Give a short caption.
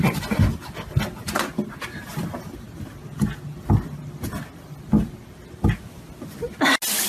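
Irregular taps and knocks as a cat bats a small toy about on a cardboard surface.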